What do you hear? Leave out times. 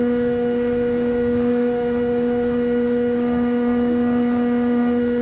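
Electric motor and propeller of a 1400 mm Skysurfer RC plane in flight, picked up by the onboard Caddx Air unit: a steady humming tone with overtones.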